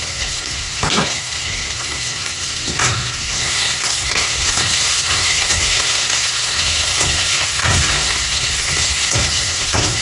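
Green pepper, onion, ginger and green chillies sizzling in hot oil in a wok over a high flame. A metal slotted spatula stirs them and knocks sharply against the pan about six times.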